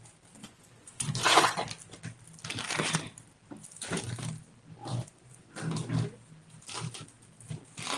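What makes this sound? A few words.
card pack wrapper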